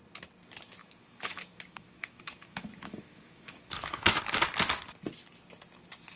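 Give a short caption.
Plastic zipper storage bag crinkling and rustling as marinated vegetables and fish are dropped into it with chopsticks, with scattered light clicks of wooden chopsticks on a steel bowl.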